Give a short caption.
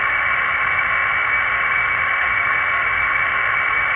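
Steady, unchanging hiss held in a narrow middle band of pitch, like static on a broadcast feed.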